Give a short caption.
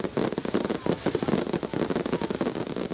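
Aerial fireworks display.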